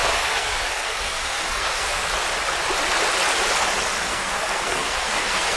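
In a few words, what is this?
sea waves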